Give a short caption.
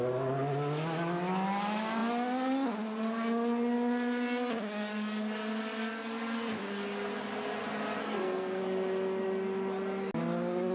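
Vanwall Vandervell 680 Le Mans Hypercar's Gibson GL458 4.5-litre V8 racing engine at race pace, its pitch rising under acceleration and falling off the throttle, with sudden jumps at each gear change.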